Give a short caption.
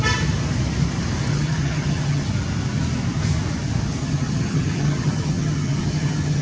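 Steady low rumble of an engine running.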